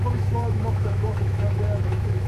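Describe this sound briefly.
Toyota Hilux Surf's engine running steadily at low revs, a constant low hum with no revving.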